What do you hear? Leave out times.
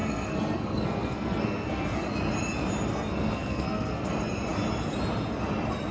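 Steel coil slitting line running: rotary slitter knives cut a sheet-steel coil into narrow strips that feed onto a recoiler, making a steady, loud mechanical noise.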